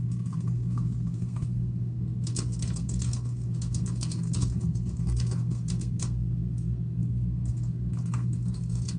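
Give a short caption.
Typing on a computer keyboard: quick runs of key clicks in bursts, with short pauses between them. A steady low hum runs beneath.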